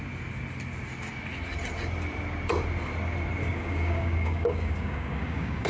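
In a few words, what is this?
wood fire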